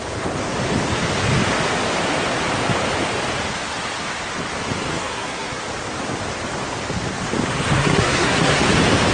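Sea surf breaking and washing onto a pebble beach, with wind buffeting the microphone. The surf grows louder about seven and a half seconds in.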